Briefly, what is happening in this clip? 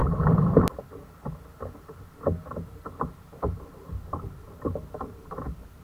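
Small waves lapping and slapping against a fishing kayak's hull, with wind on the microphone and scattered light knocks.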